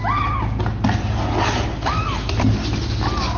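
Young kittens meowing, about four short rising-and-falling cries, over the scratching and scrabbling of a kitten's claws on the side of a cardboard box as it climbs out.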